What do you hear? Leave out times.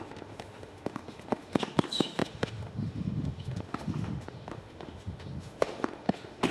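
Tennis rally on a hard court: racket strikes and ball bounces heard as a run of sharp, irregular pops, with shoe steps between them.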